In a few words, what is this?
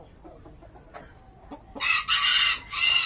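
rooster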